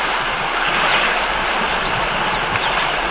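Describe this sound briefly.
Steady chorus of frogs.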